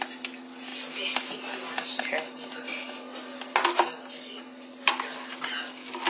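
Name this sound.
food preparation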